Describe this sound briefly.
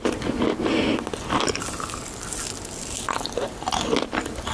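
Close-miked chewing of a sprinkle-coated chocolate cake pop, with many small irregular clicks and crackles from the sprinkles and wet mouth sounds.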